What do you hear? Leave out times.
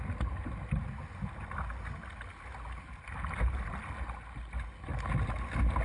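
Tidal white water rushing and splashing over the bow of a kayak, with irregular low thuds of waves slapping the hull.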